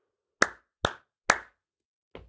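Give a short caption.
Hand claps tapping out a written rhythm in 3/4 time, mixing quarters, eighths, triplets and sixteenths, with a few short gaps for rests, over a steady bass drum beat marking the pulse.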